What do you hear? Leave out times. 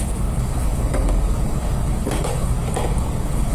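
A spoon tossing salad in a bowl: about half a dozen scattered taps and clicks of the utensil against the bowl.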